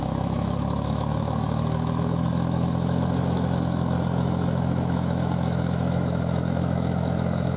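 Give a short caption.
Mahindra 475 DI tractor's four-cylinder diesel engine running steadily as it drags a roller leveller through paddy mud.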